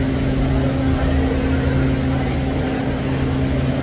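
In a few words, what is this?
hum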